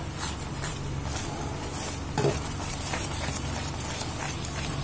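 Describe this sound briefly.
Silicone spatula stirring thick almond halwa paste as it cooks in ghee in a non-stick pan, with a faint sizzle. There are a few light knocks of the spatula against the pan.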